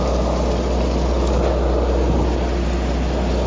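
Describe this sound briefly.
Steady, unchanging drone of a fishing trawler's engine and machinery, a low hum with a constant pitched note above it. A few faint ticks are heard now and then.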